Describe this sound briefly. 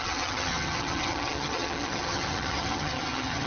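Hot melted sugar caramel in an aluminium flan pan sizzling and boiling hard with a steady hiss of steam, just after water has been poured onto it.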